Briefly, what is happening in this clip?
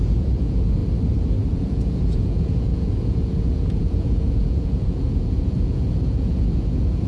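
Steady cabin noise of an airliner in flight: a low rumble of engines and airflow, with a faint hum that comes and goes.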